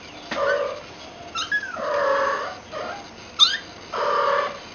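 Kittens calling out in short, repeated cries while they play, three in all, each about half a second long; the second and third are preceded by a brief sharp squeak.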